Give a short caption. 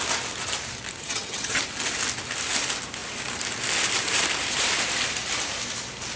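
Brown packing paper crinkling and rustling as a Shetland sheepdog puppy pounces on, bites and drags it, in irregular bursts.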